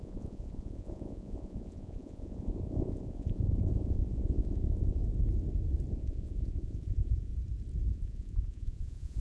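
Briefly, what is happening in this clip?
Steady rain with rolling thunder, the rumbles swelling several times.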